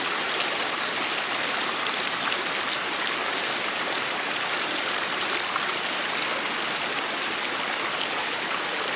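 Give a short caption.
Mountain-stream water rushing steadily and evenly, with no breaks, played as a relaxing 1/f-fluctuation nature sound.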